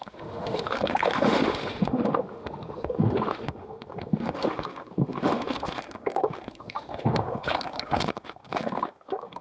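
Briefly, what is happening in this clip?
Muffled water noise from a submerged camera: bubbling, sloshing and splashing that comes and goes in irregular stretches, broken by a few brief quiet gaps.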